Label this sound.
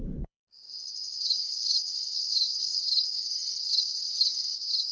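insects, waterfall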